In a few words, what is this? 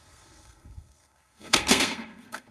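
shelf panel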